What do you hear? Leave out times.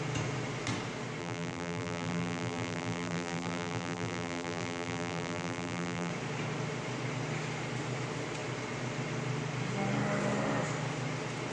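Steady low mechanical hum of fan or air-conditioning machinery in the room.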